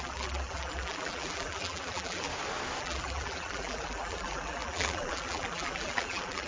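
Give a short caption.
Steady rushing of water from a waterfall or stream, with a few brief low rumbles.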